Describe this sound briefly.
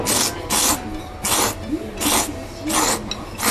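A person slurping Echizen soba (buckwheat noodles) from a bowl.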